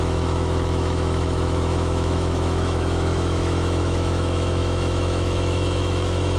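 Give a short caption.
Minibike's 4.8 HP 179cc LCT Storm Force single-cylinder snowblower engine held at full throttle on a top-speed run at about 42–44 mph: a loud, steady engine drone with wind rush.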